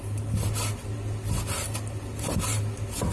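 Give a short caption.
Kitchen knife slicing raw chicken breast fillet thinly on a wooden cutting board, the blade knocking on the board at irregular intervals between softer cutting strokes. A steady low hum runs underneath.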